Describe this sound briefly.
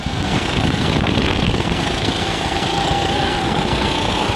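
Racing go-kart engine heard from on board the kart, running hard at speed. Its whine slowly climbs and falls as the kart speeds up and slows.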